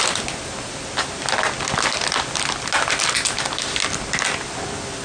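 Plastic anti-static bag crinkling as a graphics card is drawn out of it and set down on it: a loud rustle at first, then a string of sharp, separate crackles that stop about four and a half seconds in.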